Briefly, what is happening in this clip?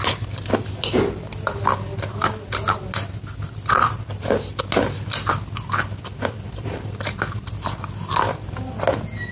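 Close-up mouth sounds of biting and chewing a water-soaked crunchy material.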